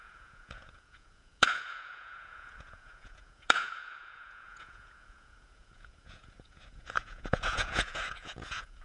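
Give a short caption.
Gunfire on a multigun match stage.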